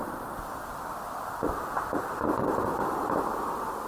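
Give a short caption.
Aerial fireworks exploding.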